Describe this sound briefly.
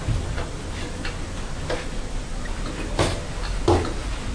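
Scattered light taps and clicks from hands handling threads and pins on a macramè pillow, with three sharper clicks.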